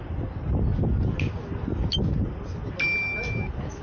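Busy pedestrian street: murmur of passers-by talking, with a few sharp clicks, and a single short metallic ding about three seconds in that rings for under a second.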